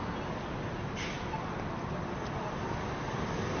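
City street traffic with a city bus at the stop, a steady low rumble, and a brief hiss of air about a second in, the release of the bus's air brakes.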